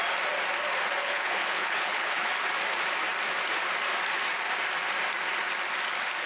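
Large audience applauding steadily, a dense patter of many hands clapping that tapers off slightly near the end.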